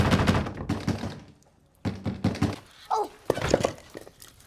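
Hands pounding rapidly on a heavy wooden door: a loud flurry of knocks that fades out, then after a short pause a few more thuds about two seconds in and again near the middle.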